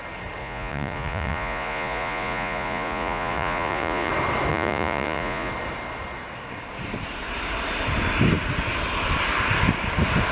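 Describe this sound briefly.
Jet airliner engines running at taxi power: a steady whine over a broad rumble.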